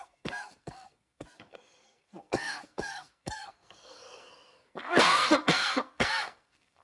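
A man coughing repeatedly after inhaling cannabis smoke from a pipe: a run of short coughs, a breath drawn in, then a harder, louder fit of coughs into his elbow about four and a half seconds in.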